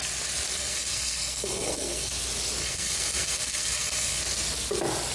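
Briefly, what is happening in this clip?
Green beans and chopped jalapeño sizzling in butter in a stainless steel sauté pan, a steady high hiss.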